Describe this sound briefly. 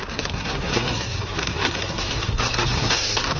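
A brown paper bag of lump charcoal crinkling as it is handled and tipped.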